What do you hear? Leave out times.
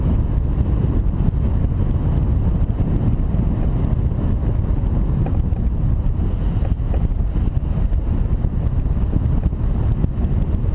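Airflow buffeting the microphone of a camera mounted on a hang glider in flight: a steady, low wind noise with no pauses.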